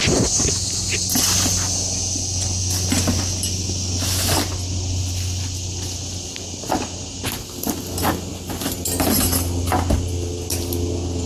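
Metal hardware on a tree climber's harness clinking and knocking irregularly as he shifts about on a shingle roof, over a steady low hum. A high insect buzz fades out about three and a half seconds in.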